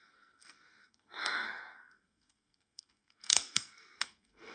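A strip of paper rustling and being torn with the teeth, with a few sharp rips about three and a half seconds in.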